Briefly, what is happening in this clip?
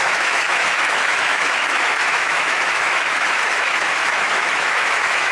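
Audience applauding, a dense steady clapping that starts abruptly and holds at an even level without dying down.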